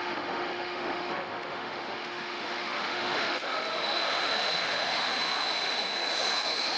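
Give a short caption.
Jet airliners on approach. A regional jet passes overhead.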